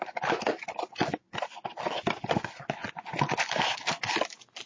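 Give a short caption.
Hands unwrapping a sealed hobby box of baseball cards: cellophane shrink wrap tearing and crinkling, and packs being taken out and set down on the table with irregular soft knocks.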